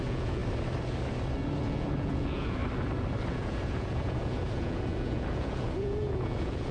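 Sea-Doo personal watercraft running steadily at speed, its engine drone under loud wind noise on the microphone and rushing water spray.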